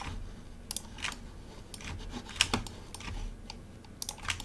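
Irregular, scattered clicks of a computer keyboard and mouse while edge loops are being selected in 3D software.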